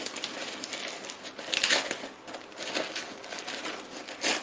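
Packing paper and bubble wrap crinkling and rustling as hands unwrap a parcel, with louder crackling bursts about two seconds in and again near the end.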